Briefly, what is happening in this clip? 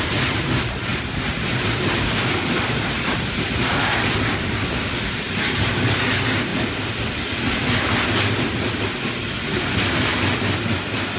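Freight train of covered hopper wagons passing close by, with a steady loud rumble of steel wheels on rail and a clickety-clack over the rail joints. A few brief high wheel squeals cut through.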